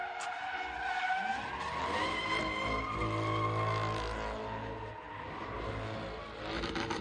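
Chevrolet C8 Corvette's V8 held at high revs while spinning donuts, its rear tyres squealing and skidding on asphalt. The revs climb about a third of the way in, fall back, and climb again near the end.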